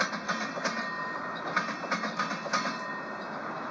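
A LEGO passenger train rolling over plastic track: a steady whir from its motor and wheels, with a quick run of sharp clicks over the first three seconds as the wheels pass the track joints.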